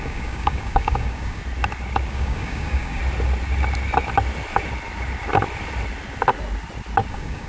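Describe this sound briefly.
Steady wind rushing over an action camera's microphone in paraglider flight, with scattered short clicks and knocks from the camera housing and its pole.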